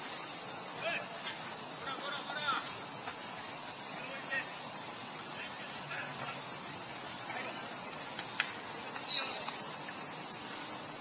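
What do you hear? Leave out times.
A dense insect chorus: one steady, high-pitched drone that never breaks.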